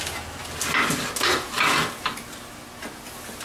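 A few sharp clicks and knocks, about four of them within a second and a half, as a skeleton-figure armature and its metal mounting stand are handled and adjusted.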